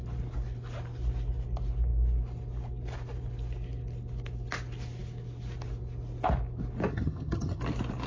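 Hands handling a makeup compact and a small fabric pouch: soft rustling broken by a few sharp clicks, the first, about five seconds in, as the pouch's snap fastener is pressed shut, and another about a second and a half later, then rummaging inside a leather handbag.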